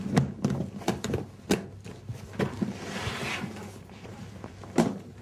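Hard-shell suitcase being handled: its lid shut and fastened in a string of knocks and clicks, with a brief scraping rustle about two and a half seconds in and a few knocks near the end as it is carried off.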